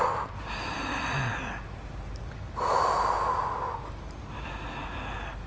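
A woman's audible, paced breathing through the mouth during a Pilates side-plank exercise: four breaths in turn louder and softer, the breathing cued with each movement.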